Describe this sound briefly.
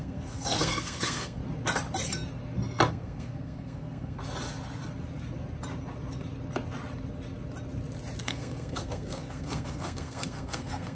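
A knife sawing through crisp toast on a plate to cut it into crouton cubes: crunchy scraping strokes and scattered clicks of the blade on the plate.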